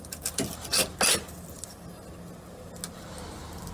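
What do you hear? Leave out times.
A hand tool scratching and scraping old paint off a wooden boat's stem post in short, sharp strokes.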